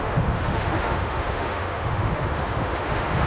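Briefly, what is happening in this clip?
Ocean surf breaking and washing up the beach, with wind buffeting the microphone in low rumbles.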